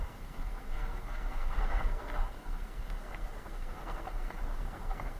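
A bicycle rolling along a dirt track: the tyres crunch over grit and the bike rattles in uneven bursts, over a steady low rumble of wind on the microphone.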